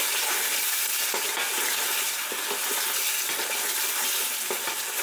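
Ground masala and ginger-garlic-chilli paste frying in hot groundnut oil and ghee, with a steady sizzle. A wooden spatula stirs it around a metal pot, giving a few scattered scrapes and taps. The masala is being sautéed so that it cooks through and loses its raw bitterness.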